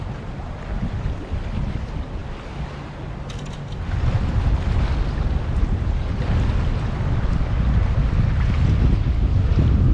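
Wind buffeting the microphone beside open river water, a gusty low rumble that gets louder about three and a half seconds in.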